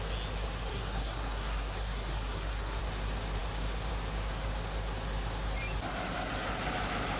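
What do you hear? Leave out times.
Fire engine's diesel engine running steadily with a low hum, powering the pump that feeds the hoses.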